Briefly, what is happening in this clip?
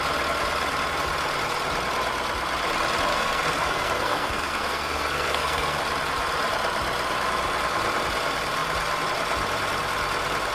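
Consew 206RL walking-foot sewing machine running steadily as it stitches through layered strapping, with a steady motor whine.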